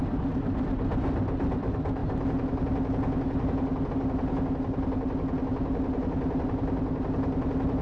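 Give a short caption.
Motorboat engine running steadily under way, a loud, even drone with one steady low hum that does not change.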